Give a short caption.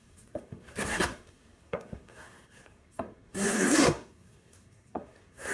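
Scrub plane taking heavy cuts across a wooden board.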